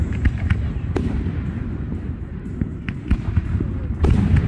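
Fireworks going off: a scattered string of sharp bangs, the loudest near the end, over a steady low rumble.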